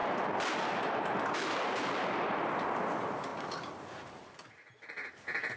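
A loud, dense rush of noise that fades away over about a second, followed near the end by a series of short, evenly repeated duck quacks.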